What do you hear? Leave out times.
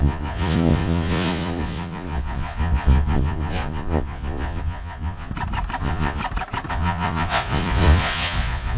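Fritz Clemens dry washer running: a steady, fast mechanical chatter. Louder rattles come a few times as gravel and dirt are shovelled onto its screen.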